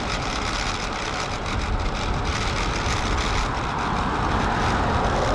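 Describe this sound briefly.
Wind buffeting the microphone and the road bike's new 700x28 tyres rolling on asphalt while it is ridden, as a heavy low rumble over a steady rushing hiss.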